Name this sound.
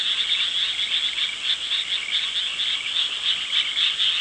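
frog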